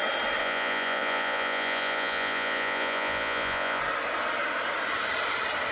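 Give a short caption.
Small portable carpet cleaner's vacuum motor running with a steady whine as its hand-tool nozzle sucks dirty soapy water out of car carpet.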